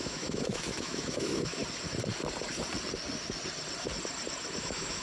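Handling noise of a phone camera being moved and set in place among leafy undergrowth: irregular clicks, knocks and rustles. Behind it runs a steady high chorus of insects.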